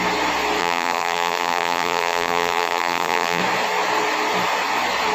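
Steady whirring hum and rushing noise of a small electric motor running, with faint steady tones beneath.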